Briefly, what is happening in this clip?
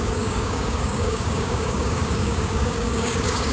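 Swarm of honeybees buzzing steadily around a nuc box and the open cooler they have just been shaken from, a dense hum of many bees at once.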